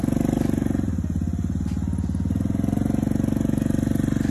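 An ATV engine running steadily while the quad is ridden across sand, heard up close from the rider's seat. Its note shifts slightly about a second in.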